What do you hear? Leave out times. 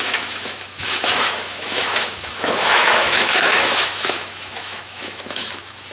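Nylon fabric and zipper of a Condor 3-day assault pack rustling and scraping as the pack is unzipped and its flaps and compartments are pulled open and handled, in several short spells.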